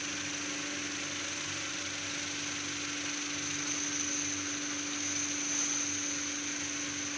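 A 120-litre vibratory bowl finishing machine running, its steady motor hum under the hiss of polishing media churning in the bowl. From about three and a half seconds in, a load of metal parts is tipped into the bowl, adding a brighter clatter.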